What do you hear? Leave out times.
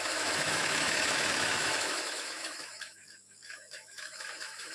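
Sewing machine stitching a zigzag satin stitch.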